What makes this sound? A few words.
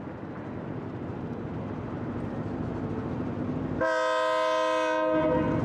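train horn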